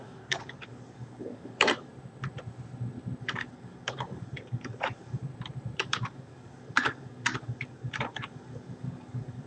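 Computer keyboard keys tapped one at a time with uneven gaps while a password is typed in.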